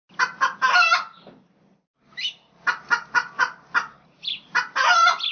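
A chicken clucking and cackling: two rounds of quick short clucks, each ending in a longer, louder squawk, the first about half a second in and the second about four and a half seconds in.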